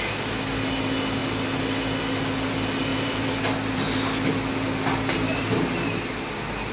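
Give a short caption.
Lathe boring inside a C45 steel workpiece with a small-diameter steel boring bar under 10-bar coolant: a steady hiss of coolant spray and machine noise over a low hum.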